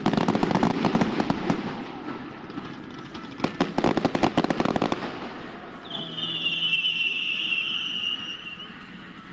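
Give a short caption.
Aerial fireworks crackling.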